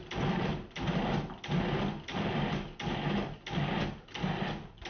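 Electric food processor pulsed in short, evenly spaced bursts, about one and a half a second, its motor whirring up and stopping each time as the blade cuts frozen butter cubes into flour for pie crust dough.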